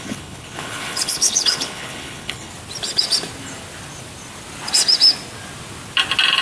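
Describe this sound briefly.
Female European greenfinch calling: three short bursts of high chirps.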